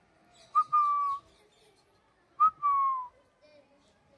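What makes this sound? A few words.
parrot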